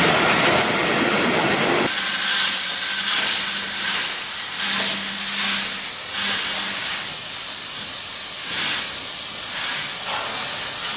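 Steam train running past with a loud rumble of wheels and exhaust, cutting off about two seconds in. Then an FS class 625 steam locomotive standing with steam up: a steady hiss of steam with soft, irregular puffs.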